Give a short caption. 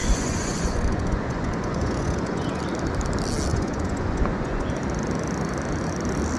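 Spinning reel's drag buzzing in spells as a hooked trout pulls line, over a steady rush of background noise.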